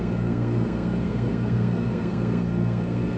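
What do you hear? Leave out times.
Carrier rooftop HVAC unit running: a steady electrical hum from the compressor with the outdoor fan running.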